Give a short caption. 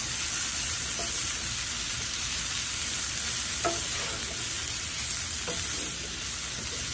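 Coriander leaves and sliced garlic sizzling in mustard oil in a non-stick frying pan, with a steady frying hiss. A wooden spatula stirs them and scrapes against the pan a few times.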